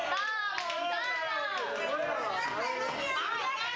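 A group of voices talking and calling out excitedly over one another, many of them high-pitched with swooping rises and falls.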